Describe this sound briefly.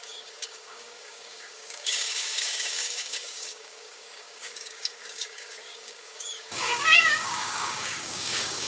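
Clicking of a computer keyboard's keys in scattered taps.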